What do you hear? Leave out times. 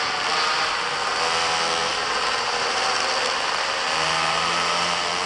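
Small engine of a racing minimoto, revving up and down as it is driven through corners.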